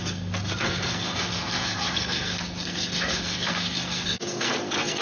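Hand wire brush scrubbing loose rust off a rusty J.H. Williams wrench in quick back-and-forth strokes, steel bristles rasping on the pitted metal. A single knock about half a second in.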